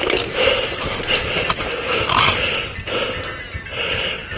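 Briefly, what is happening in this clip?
Mountain bike riding over a dirt singletrack: tyres crunching on the dirt and the bike rattling.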